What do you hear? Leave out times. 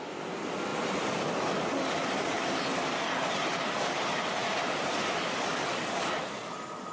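LNER Class 801 Azuma electric train passing through the station at speed. A rush of wheel and air noise rises as it approaches, stays loud with a rapid repeating beat as the carriages go by, and fades away with a faint steady ringing tone as it recedes.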